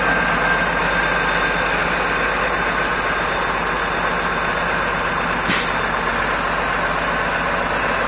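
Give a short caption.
Heavy diesel engines running steadily: a Belarus MTZ-1221 tractor towing a stuck KamAZ truck.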